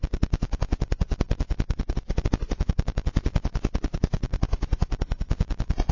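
Four 18-inch Fi Car Audio BTL subwoofers, driven by four Rockford Fosgate T4000.1bd amplifiers, playing a loud, rapidly pulsing bass beat of about ten hits a second, heard from inside the vehicle's cabin.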